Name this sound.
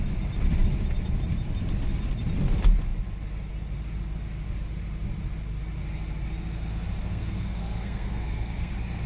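car interior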